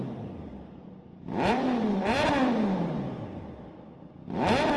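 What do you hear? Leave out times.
Triumph Street Triple RS 765 cc inline three-cylinder engine through an SC-Project exhaust, revved in a series of sharp throttle blips, each climbing quickly and falling back toward idle.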